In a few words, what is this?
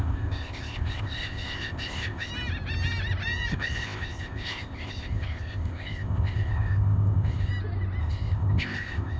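birds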